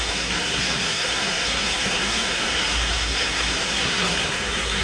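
Refrigeration rack compressors and their condenser fans running steadily, a dense even noise with an uneven low rumble underneath.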